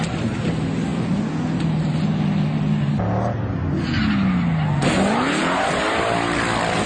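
Off-road race vehicle engines revving hard, the pitch holding steady at first and then sweeping down and up repeatedly in the second half, over a constant noisy rush.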